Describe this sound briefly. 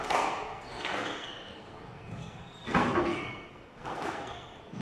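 Squash rally.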